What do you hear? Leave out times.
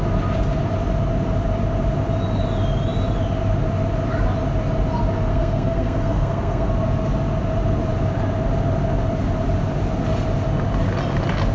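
Steady supermarket background ambience: a constant low rumble with a steady humming tone, and a few faint, brief distant sounds.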